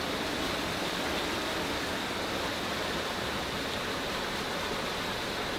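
Stream water rushing and splashing over rocks in a steady, unbroken rush.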